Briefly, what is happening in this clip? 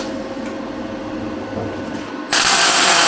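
A power tool run in about eight short bursts.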